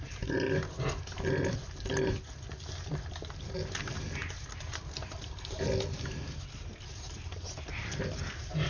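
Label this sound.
pig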